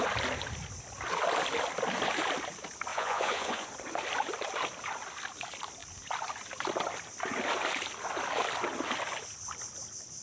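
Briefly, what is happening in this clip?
Paddle strokes moving a small outrigger boat through water.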